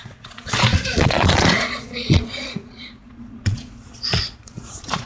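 Handling noise from a phone being moved about in the hand: rubbing on the microphone, loudest about a second in, and a few sharp knocks and clicks.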